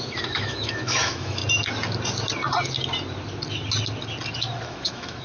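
Chopsticks and spoons clicking and clinking against stainless-steel bowls in short, scattered taps, with chewing.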